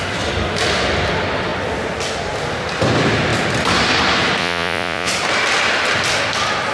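Ice hockey play in a rink: sticks and puck knocking and hits against the boards over steady arena noise, with two sharp knocks about two and a half and three and a half seconds in.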